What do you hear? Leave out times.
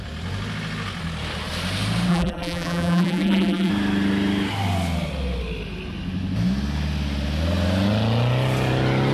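Land Rover off-road engine revved hard over and over as it works through deep mud, the pitch climbing and falling back again and again.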